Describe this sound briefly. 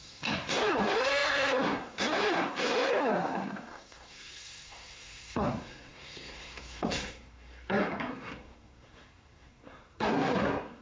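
A steady hiss with light tool clicks.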